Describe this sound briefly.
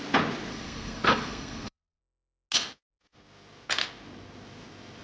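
Wood knocking on a wooden workbench as boards and round dowels are handled and set down.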